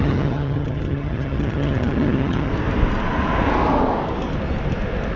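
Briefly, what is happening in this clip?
Steady wind rush and road noise on the microphone of a Xiaomi Mi Pro 2 electric scooter riding along a city street, with car traffic passing.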